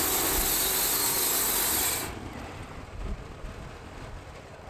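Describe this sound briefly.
Wood-Mizer portable band sawmill running its band blade through an oak log.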